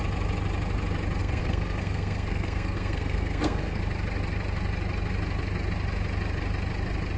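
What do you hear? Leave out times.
Diesel engine idling steadily with a low rumble.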